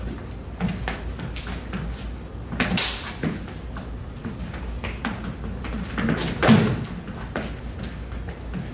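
LED lightsaber blades striking each other during a sparring bout: light knocks throughout, with two louder hits about four seconds apart, over a steady low hum of the hall.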